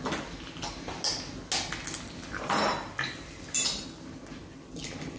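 Kitchen pans and utensils clattering: a handful of sharp knocks and clinks, the loudest about two and a half seconds in, as eggs are being put into a hot frying pan.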